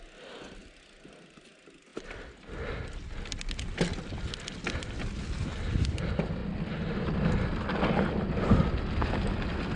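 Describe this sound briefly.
A 2012 Giant Glory downhill mountain bike being ridden fast down a dirt jump trail.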